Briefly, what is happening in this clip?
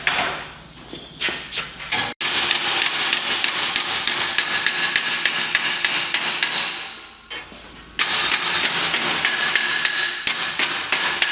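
Body hammer striking a strip of sheet steel clamped between angle irons on a steel bench, bending it over into a flange.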